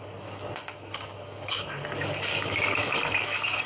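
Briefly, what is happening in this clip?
Two eggs frying in oil in a pan.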